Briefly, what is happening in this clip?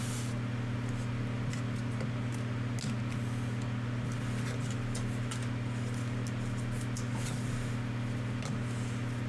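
Trading cards being handled: a few soft clicks and taps.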